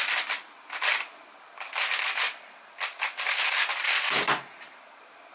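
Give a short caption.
MoYu WRM v9 Maglev speedcube being turned at speed.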